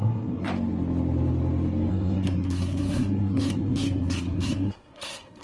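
A car engine running steadily, shut off abruptly about four and a half seconds in. From about two seconds in, a hand ratchet clicks in quick strokes, about three a second, continuing after the engine stops.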